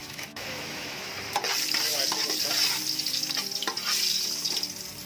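Whole spices (cardamom, cinnamon, cloves, mace) sizzling in hot sunflower oil in a large metal pot while a spoon stirs them, with a few scrapes and knocks of the spoon on the pot. The sizzle grows louder about a second in.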